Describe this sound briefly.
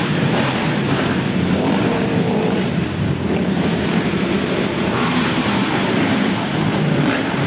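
Several racing quads' engines revving hard together as they race around a dirt track, one continuous, loud, dense wall of engine noise.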